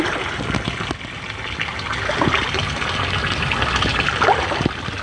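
Water of a small stream trickling steadily, with scattered small clicks in the flow.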